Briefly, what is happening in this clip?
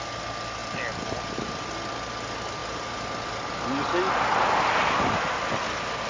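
Semi-truck engine running at low speed as the rig pulls slowly out.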